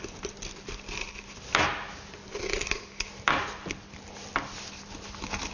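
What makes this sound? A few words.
knife on fish bones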